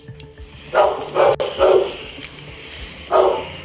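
Four short, loud barks, three close together about half a second in and one more near the end, over a few light metallic clicks of handcuffs being ratcheted shut on a wrist.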